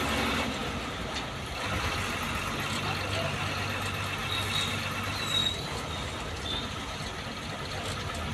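Inside a moving bus: the engine running with a low hum and road noise as it drives along, with a few brief high squeaks about halfway through.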